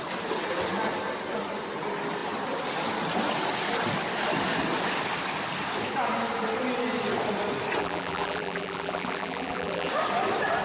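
Steady running water, with indistinct voices now and then.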